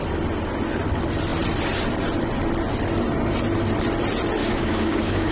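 A steady low hum and hiss of room noise, with faint wet chewing and the crinkle of a plastic food-handling glove as rice and fried chicken are eaten by hand. A faint click comes near the end.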